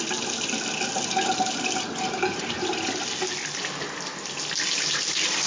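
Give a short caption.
Shower running.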